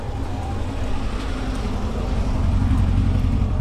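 Low engine rumble of a Porsche 356 Speedster-style roadster driving slowly past close by, with a faint steady hum running through it.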